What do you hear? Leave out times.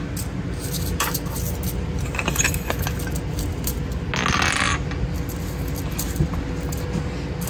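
Kittens playing on a tile floor.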